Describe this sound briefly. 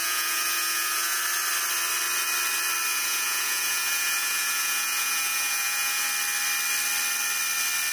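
Cordless Makita-branded angle grinder's cut-off disc cutting into thick steel plate, throwing sparks: a steady high motor whine with grinding hiss. The motor holds its speed under load and does not cut out.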